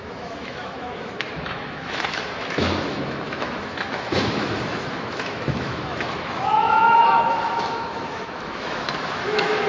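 Live ice hockey rink sound: sharp knocks and thuds of sticks, puck and boards during play, with voices calling out in the arena. About six and a half seconds in comes a drawn-out shout, the loudest sound.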